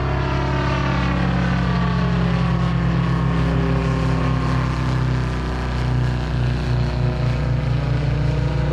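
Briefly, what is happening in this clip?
Moki 400 cc five-cylinder radial engine of a 60%-scale RC Bücker Jungmeister biplane running steadily in flight, heard from a camera on the airframe.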